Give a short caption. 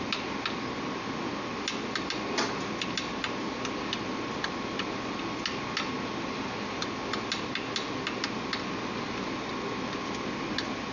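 Anet A8 extruder stepper motor running to feed filament into the hot end: a steady high whine over a low hum, with irregular sharp clicks.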